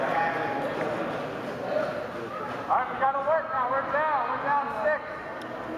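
Many overlapping voices echoing in a gym hall. From about three seconds in, one voice stands out, shouting in rising and falling calls for about two seconds.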